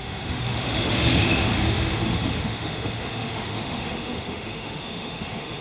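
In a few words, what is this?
freight train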